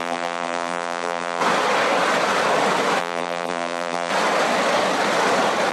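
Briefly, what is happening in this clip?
Coal-fired live-steam miniature Atlantic (4-4-2) locomotive running at speed on a ride-on track: a steady, unbroken mix of exhaust and wheel-on-rail noise.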